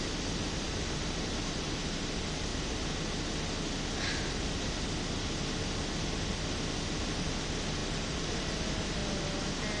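Steady, even rushing background noise with no speech, at a constant level throughout.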